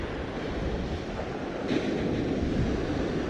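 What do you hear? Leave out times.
Ocean surf breaking and washing up the beach, swelling and easing, with wind buffeting the microphone.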